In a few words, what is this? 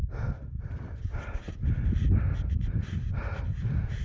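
breathing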